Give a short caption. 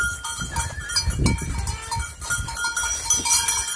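Small bells on the dwarf goats' collars clinking on and off as the goats jostle and feed, over the rustle of holm oak leaves and twigs being pulled and stripped.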